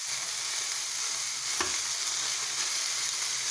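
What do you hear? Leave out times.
Sliced vegetables (cabbage, carrots, beans and green bell pepper) sizzling in hot oil in a metal pan, a steady hiss.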